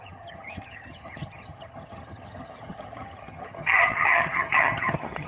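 Hoofbeats of a ridden colt moving on dirt, growing louder as it passes close by. Three short loud sounds come about a second past the middle, half a second apart.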